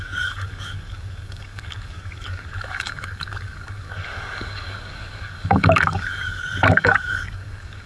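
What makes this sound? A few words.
water splashing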